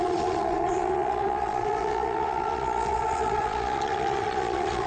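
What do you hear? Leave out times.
Civil defence siren sounding during a public test alarm: a steady tone on two pitches, one low and one higher, that drifts only slightly up and down.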